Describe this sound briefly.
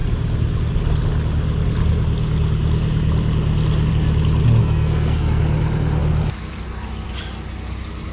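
Canal narrowboat's engine running steadily as the boat motors past, a low even hum.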